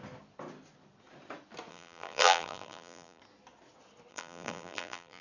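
Irregular knocks and clatters of hard plastic and metal as the opened CRT television's cabinet and chassis are handled, the loudest about two and a half seconds in.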